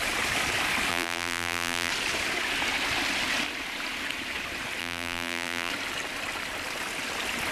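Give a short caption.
Running water: a steady, even rush that lasts throughout.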